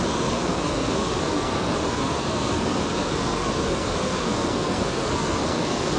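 Steady rush of a rocky mountain stream, water pouring over small cascades between boulders.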